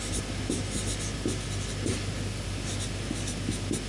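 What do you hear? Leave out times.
Marker pen writing on a whiteboard: faint scratchy strokes and small taps as lines and boxes are drawn.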